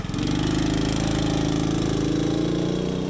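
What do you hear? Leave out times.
Small minibike engine passing close by.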